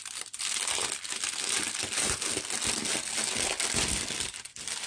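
Small plastic bags of diamond-painting drills crinkling and crackling as they are handled and shuffled together.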